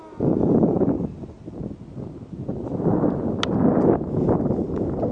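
An RC park jet's DYS 2600 kV brushless motor and three-blade prop whining, falling steadily in pitch as the motor, which has started surging, is throttled back. About half a second in, this gives way abruptly to a loud, rough rushing noise with a few sharp clicks.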